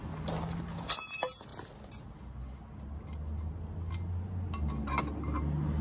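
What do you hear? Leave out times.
A socket wrench on an outboard's propeller nut gives a few sharp clicks.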